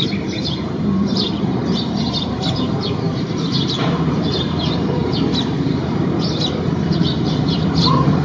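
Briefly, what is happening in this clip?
Small birds chirping in many short, high notes over a steady low background noise.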